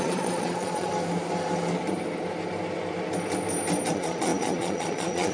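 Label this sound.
machinery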